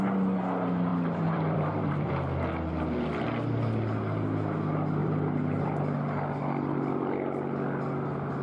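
Supermarine Spitfire's Rolls-Royce Merlin V12 engine heard during a display fly-past. Its note drops in pitch over the first few seconds as the aircraft passes, then holds a steady drone.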